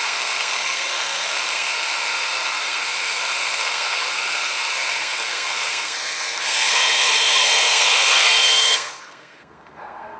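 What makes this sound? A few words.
hair dryer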